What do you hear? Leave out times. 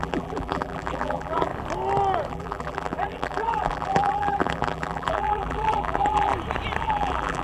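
Football game crowd: scattered single shouts and calls with occasional sharp knocks.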